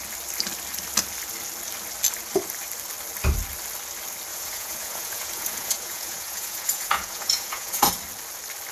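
Ground beef in sauce sizzling in a cast iron skillet: a steady high hiss with scattered small pops and crackles. A single dull knock comes about three seconds in.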